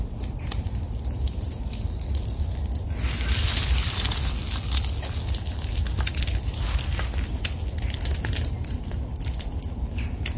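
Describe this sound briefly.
An egg sizzling in a small frying pan over a wood-burning camp stove, with the wood fire crackling.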